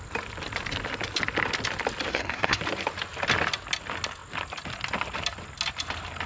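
Folding wagon cart's small wheels rolling over gravel and dirt, a dense, irregular crackle of crunching stones mixed with footsteps, loudest about three and a half seconds in.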